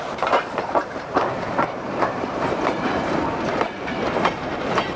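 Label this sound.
train wagons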